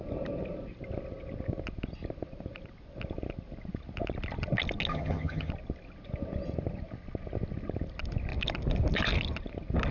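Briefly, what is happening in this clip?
Muffled underwater sound picked up by a submerged camera: a low rushing and gurgling of water that swells and fades, broken by a few sharp clicks, two of them close together late on.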